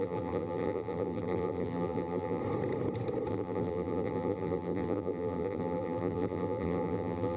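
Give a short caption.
Steady rush of wind over the microphone of a moving cyclist's camera, with road noise from riding a bicycle on pavement.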